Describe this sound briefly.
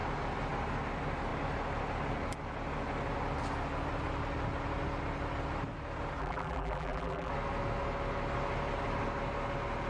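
International 4900's DT466 diesel engine idling steadily.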